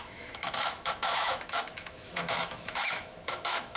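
Paper safety cover of a Fujifilm FP-100C pack-film cartridge being pulled out of a Polaroid Land Camera Automatic 100: several short scraping, sliding rasps of paper, with a couple of sharp clicks.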